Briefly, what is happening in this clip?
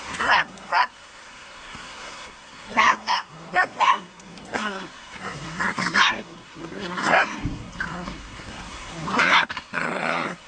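A litter of livestock-guardian puppies whining and yelping.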